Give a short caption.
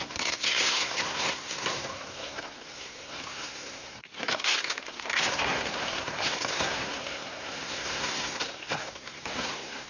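Large fresh fan palm leaves rustling and crackling as they are bent, folded and gathered by hand, in irregular bursts with short lulls.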